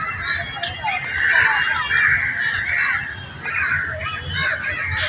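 Many birds calling over one another in a dense, unbroken chorus of short chattering calls.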